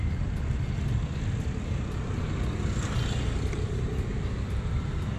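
Steady low rumble of city street traffic, with no distinct single event standing out.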